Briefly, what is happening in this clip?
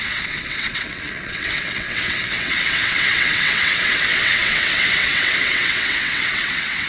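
Onboard sound of a Kawasaki Ninja's parallel-twin engine at track speed, mixed with heavy wind rush on the microphone.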